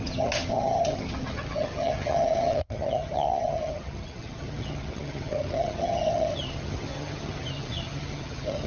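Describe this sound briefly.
Caged spotted doves cooing: short phrases of low coos several times over, with faint high chirps of small birds in between.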